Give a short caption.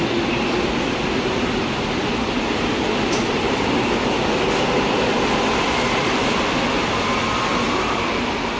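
Seoul Line 4 electric subway train pulling out of the station. Its traction motors give a whine of several tones rising in pitch as it gathers speed, over the rumble of the cars running past.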